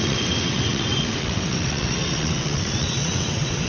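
Steady low outdoor rumble of road traffic, with no distinct single event.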